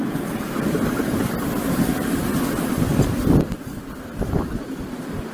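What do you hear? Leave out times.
A ride-on miniature steam railway train rolling along the track, heard from an open carriage as a steady rumble, with wind buffeting the microphone.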